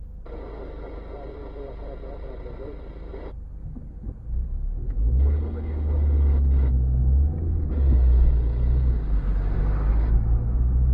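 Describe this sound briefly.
Car engine and road rumble heard inside the cabin while driving in city traffic.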